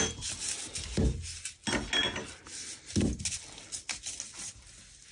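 Large steel flat washers, used as pattern weights, being set down one by one on a paper pattern over fabric on a tabletop: about five dull thunks over three seconds, some with a short metallic ring.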